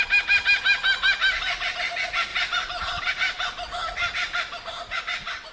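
A bird calling in a rapid run of repeated notes, about seven or eight a second, loudest at first and fading toward the end.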